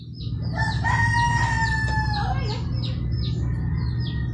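A rooster crowing once, a long held call that drops off at the end. High short chirps repeat about three times a second alongside it, over a low steady hum.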